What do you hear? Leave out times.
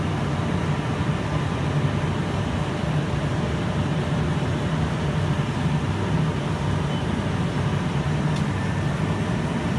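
Large Ernault Somua CNC lathe powered up and running: a steady low mechanical hum with a faint, even whine over it.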